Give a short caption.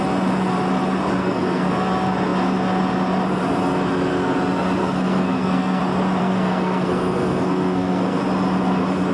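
CNC oscillating knife cutter cutting leather: a steady, loud mechanical hum with a strong low tone over a dense rushing noise as the vibrating blade head and machine drives run.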